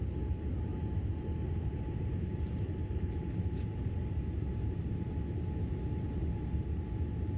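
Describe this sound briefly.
Steady loud cabin noise of a jet airliner in flight with its wing flaps extended: a deep, even rush of engines and airflow heard from inside the cabin, with a faint steady high hum running through it.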